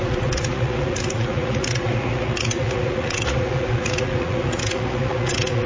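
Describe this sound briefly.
Ratchet of a torque wrench clicking in short irregular runs as bolts at the centre of the flywheel are tightened, over a steady hum.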